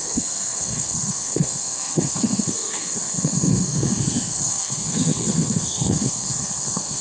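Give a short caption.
Steady, high-pitched drone of insects in dry forest.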